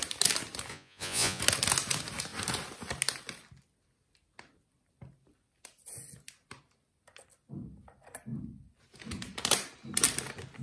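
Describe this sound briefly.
Dry large-leaf green tea rustling and crackling as it is handled and dropped into a teapot's metal infuser, in stretches of dense fine ticks with short pauses between.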